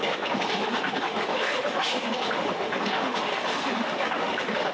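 Pot of mung bean stew bubbling at the boil, with irregular small pops and crackles over a steady simmering hiss. A ladle stirs fresh leaves into it near the end.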